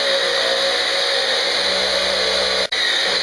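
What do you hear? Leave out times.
Power drill boring into cave rock, running steadily at an even pitch.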